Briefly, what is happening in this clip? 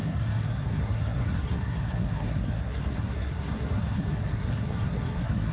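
A boat's engine running with a steady low drone, heard from inside the wheelhouse.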